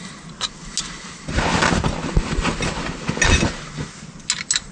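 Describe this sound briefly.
Light metal clicks, clinks and scrapes coming at irregular moments as 12 mm bolts are handled and started by hand into a tractor's steel battery bracket.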